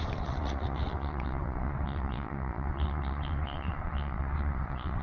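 Rhythmic chirping, about three short chirps a second, over a steady low rumble.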